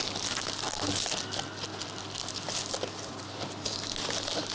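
Plastic crinkling and rustling as a shrink-wrapped trading-card booster box is handled, with scattered small clicks and taps; the loudest crackle comes about a second in and a sharp tap near the end.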